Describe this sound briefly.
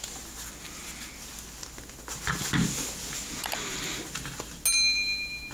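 Gloved hands handling a rusty pressed-steel Tonka toy Jeep on a rubber mat: scattered light clicks and scuffs of metal and plastic wheels.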